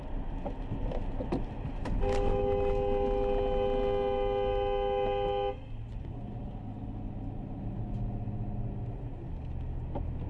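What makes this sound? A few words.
car horn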